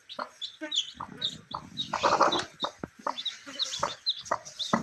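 Newly hatched chicks peeping in a steady run of short high chirps, with a broody hen's short low clucks among them. A brief louder noise comes about two seconds in.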